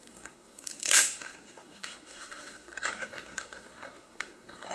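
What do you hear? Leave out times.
Kydex knife sheath being handled.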